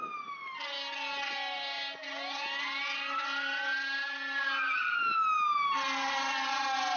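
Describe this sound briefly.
Fire engine responding.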